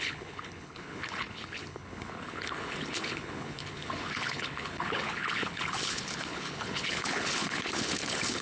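Footsteps splashing and sloshing through shallow swamp water and wet leaf litter, with irregular crunching and rustling that grows louder toward the end as bare brush scrapes against clothing.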